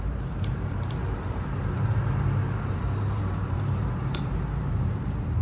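Dachshund gnawing on a toothbrush: soft chewing with a few sharp clicks of teeth on the brush, the loudest about four seconds in, over a low steady background hum.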